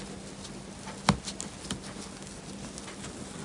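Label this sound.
crochet hook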